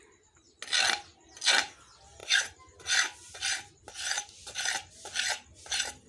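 Rhythmic rasping strokes across a stone grinding slab (sil-batta), about one and a half a second, as paste is rubbed and scraped over the stone. A single sharp click comes near the start.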